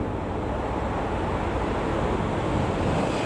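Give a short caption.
Steady road noise of traffic on the move: tyre and wind rush with no siren to be heard, and a few brief louder hisses of passing vehicles.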